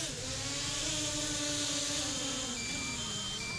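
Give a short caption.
Jeep engine running hard while being driven around in drifting runs.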